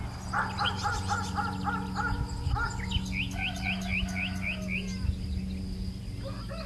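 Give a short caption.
Small songbirds chirping and singing short repeated trills, over a faint low steady hum.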